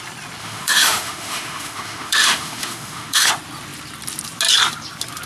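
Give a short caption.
Metal spatula scraping and knocking against a steel wok as a stir-fry is tossed, with a low sizzle of frying underneath.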